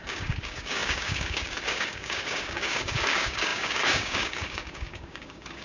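Clear plastic bag crinkling as it is handled and pulled open off a plush backpack. The crackling comes in uneven bursts and is loudest about four seconds in.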